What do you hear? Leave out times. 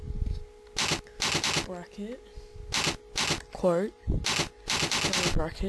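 Computer keyboard being typed on: irregular clusters of quick key clicks with short pauses between words.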